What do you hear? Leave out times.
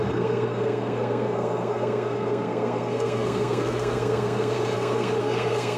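Sunnen honing machine running steadily while a motorcycle cylinder is stroked back and forth over the spinning hone, its 280-grit stones rasping against the cast-iron bore.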